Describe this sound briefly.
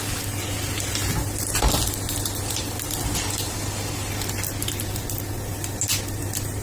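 Kitchen utensils clinking against cookware: three sharp clinks.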